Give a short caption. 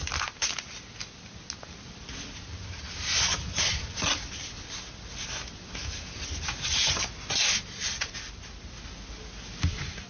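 Paper memo-pad sheets handled and riffled by hand: irregular rustling and flicking of the sheets, with soft knocks as the stack is moved.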